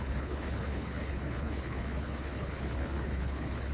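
Steady outdoor background roar: a deep, even rumble under a constant hiss, with no separate events.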